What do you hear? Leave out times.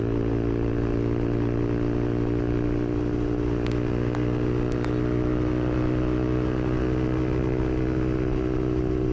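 TVS Apache RTR 200 4V's single-cylinder engine running through an aftermarket full-system exhaust while the bike is ridden, with a very loud exhaust note.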